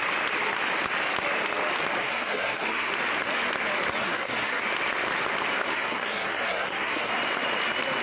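Concert audience applauding steadily and loudly as the performers take their bows.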